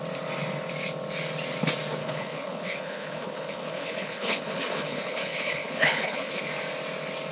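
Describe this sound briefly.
Irregular light clicks and ratchety ticks from handling an ice-fishing rod and reel, over a steady hum.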